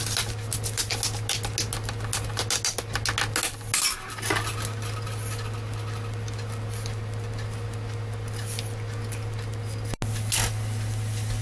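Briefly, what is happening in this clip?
Metal utensils and dishes clinking and scraping: a metal spoon against a plate and a stainless steel bowl, and a metal pan being handled. The clinks are short and irregular, over a steady low hum.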